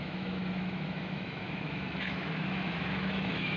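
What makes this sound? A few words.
motorcycle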